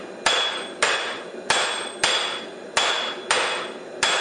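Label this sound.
sledgehammer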